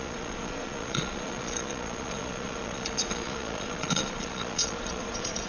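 Small metal clicks and taps from a washer being slid onto a rubber inner tube's valve stem inside an aluminium aircraft wheel half. There are two sharp clicks, about a second in and about four seconds in, over a faint steady hum.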